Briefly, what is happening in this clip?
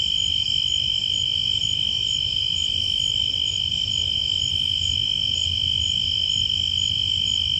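A steady chorus of crickets: one continuous high trill.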